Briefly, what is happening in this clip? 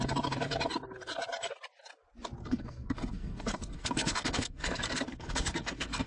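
Hand tools on tight 10 mm bolts: a ratchet wrench clicking rapidly.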